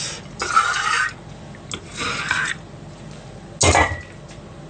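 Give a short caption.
Kitchen utensils handled in a stainless steel sink and bowl: a few short scraping and rubbing noises.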